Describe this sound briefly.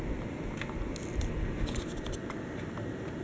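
Plastic toy train on Lego wheels rolling along plastic Lego track: a low steady rumble from the wheels with scattered light clicks as it runs.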